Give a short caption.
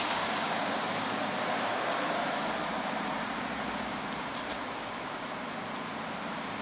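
Steady background noise, a continuous hiss and low rumble with no distinct events, like distant traffic.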